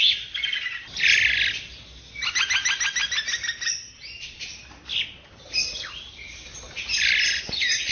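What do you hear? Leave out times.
Javan myna singing.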